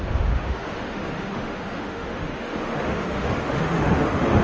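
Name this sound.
ocean waves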